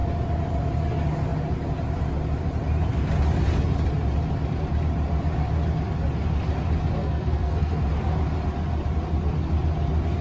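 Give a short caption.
Steady road noise of a moving car, heard from inside: a low rumble of engine and tyres with a faint steady whine over it.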